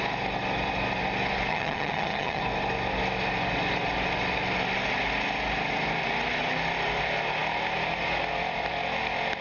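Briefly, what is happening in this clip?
IMCA Hobby Stock race car's engine running hard at racing speed, heard from inside the cockpit, its pitch rising and falling as the driver gets on and off the throttle.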